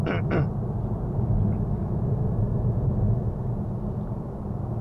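Steady low rumble inside the cabin of a 2019 Citroën Berlingo cruising at motorway speed: road and tyre noise together with its BlueHDi 130 diesel engine. Two brief sharper sounds come just after the start.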